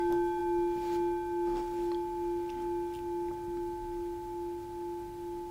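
Meditation bell, struck once just before, ringing on with a clear low tone and higher overtones, slowly fading with a gentle wobble a little over once a second. It marks the end of the meditation.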